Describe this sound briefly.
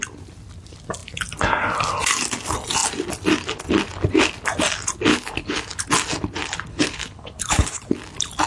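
Close-miked eating.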